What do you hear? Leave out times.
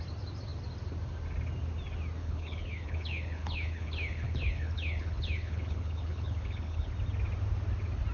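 Songbirds singing in the background: runs of quick, repeated downward-slurred whistled notes, the runs coming again and again.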